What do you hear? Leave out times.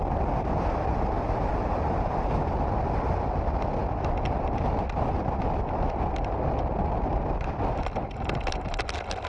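Loud, steady wind roar buffeting a hang glider's keel-mounted camera microphone in flight.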